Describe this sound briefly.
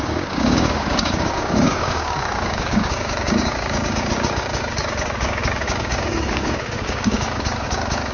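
Enduro dirt bike engine revving in short bursts while it is worked up a steep, rocky slope. The revs rise and fall repeatedly.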